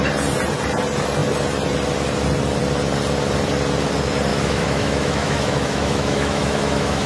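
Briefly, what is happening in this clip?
Heavy diesel engine running steadily at constant speed: a low, even hum with a fast pulse.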